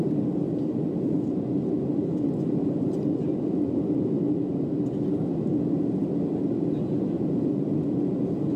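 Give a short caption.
Steady cabin noise of a Boeing 737-700 in flight, heard from a window seat over the wing: the drone of its CFM56-7B turbofan engines mixed with airflow, with a faint steady high whine.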